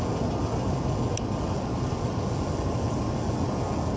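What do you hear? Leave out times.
Four-engine Xian Y-20 turbofan transport on approach with landing gear down: a steady jet rumble.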